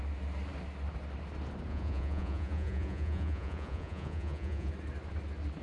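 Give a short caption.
Wind buffeting the microphone on the open top deck of a moving double-decker bus, over the bus's low rumble and passing traffic.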